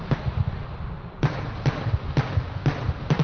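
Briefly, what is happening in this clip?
Daylight aerial fireworks salutes bursting in rapid succession.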